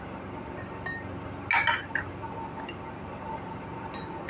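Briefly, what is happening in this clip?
A spoon clinking against a cup as cornflour is spooned in for a slurry. There are separate clinks with a brief ring.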